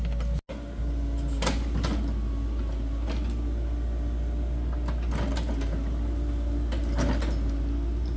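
Small crawler excavator's diesel engine running steadily under digging load, with a few sharp knocks and scrapes as the bucket works the dirt bank. The sound drops out for an instant just under a second in.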